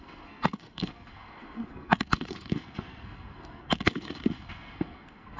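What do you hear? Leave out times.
Rifle and pistol shots from several shooters on a firing line.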